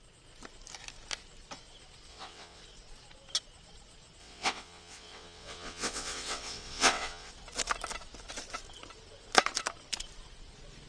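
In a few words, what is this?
handling noise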